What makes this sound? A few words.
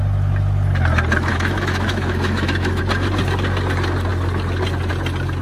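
bulldozer engine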